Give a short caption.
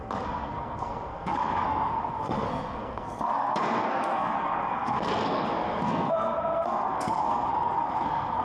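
Racquetball rally: a rubber ball struck by racquets and slamming off the walls and floor of an enclosed court, many sharp cracks in irregular succession, each ringing on in the court's echo.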